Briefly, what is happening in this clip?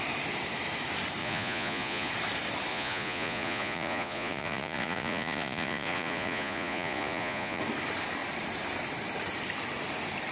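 Small waves breaking and washing up on a sandy beach: a steady rush of surf that swells a little now and then.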